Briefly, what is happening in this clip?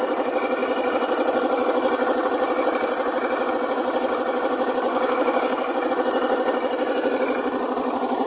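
Tractor engine driving a trailer-mounted air compressor for borewell flushing, running steadily with a high whine over it, as compressed air drives water and foam out of the bore.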